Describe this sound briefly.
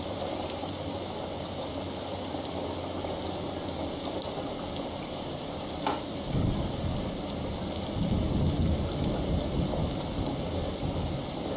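Heavy rain falling steadily.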